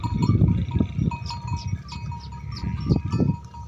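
A herd of water buffalo on the move: a small bell rings over and over above a loud low rumble, which eases off after about three and a half seconds.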